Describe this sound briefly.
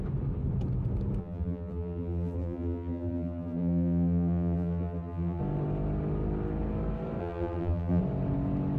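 Car engine heard from inside the cabin during hard track driving. It pulls through the gears with its pitch climbing under acceleration.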